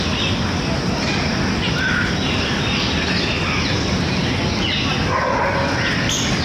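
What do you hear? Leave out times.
Outdoor ambience.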